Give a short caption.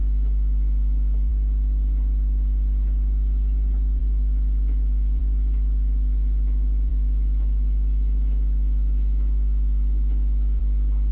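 Loud, steady electrical mains hum with a stack of evenly spaced overtones, unchanging in pitch and level.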